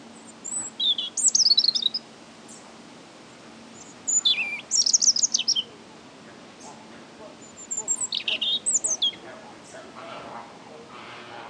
Soundscapes > Nature
young robin closeup
A young robin sings 6 times Close-up, mic is 2 meters from the bird Background are a kind of fan, a faraway chainsaw and pink flamengo at the end.
robin, field-recording, bird, close-up